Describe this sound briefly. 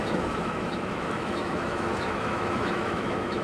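Steady road and engine noise of a Mercedes-Benz 1626 coach under way.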